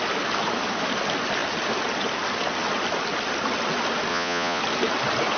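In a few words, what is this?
stream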